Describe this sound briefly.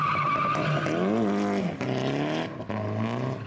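A drift car's engine revs up and down over and over as the throttle is worked through the slides. Its rear tyres squeal and screech on the pavement at several points.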